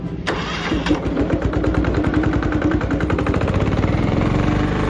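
Mobile pressure washer's engine starting about half a second in, then settling into a steady, fast-beating run.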